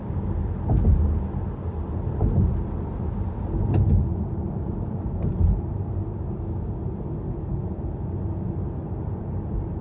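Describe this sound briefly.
Car driving at speed on an expressway, heard from inside: a steady low rumble of tyres and engine.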